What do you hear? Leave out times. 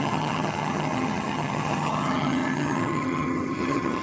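Gas burner on a home-built foundry furnace: a high gas hiss.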